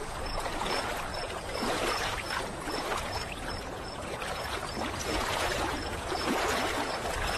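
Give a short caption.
Gentle trickling and lapping of water around a small, engine-less boat on calm water, with scattered small splashes.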